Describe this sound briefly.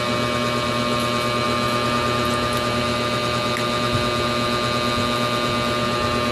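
Steady electrical hum made of several fixed tones, broken by a few short sharp clicks.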